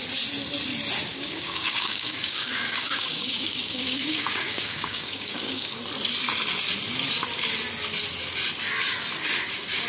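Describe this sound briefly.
Water from a garden hose spraying and splashing on an elephant's hide as the elephant is washed, a steady hiss with scattered crackles.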